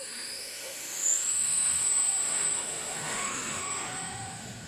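Mikado Logo 400 electric RC helicopter flying: a high-pitched motor and gear whine that rises in pitch over the first two seconds and then holds steady, with the rotor noise getting louder about a second in.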